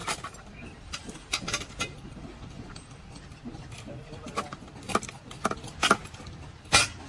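Irregular knocks, clatters and scrapes of a long iron bar and scrap electrical cables being pried and dragged over concrete, the two loudest knocks near the end, over a steady low rumble.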